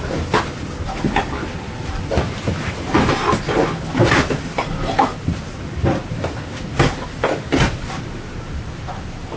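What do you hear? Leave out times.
Hands clapping and slapping against each other and the chest during fast signing: scattered sharp smacks.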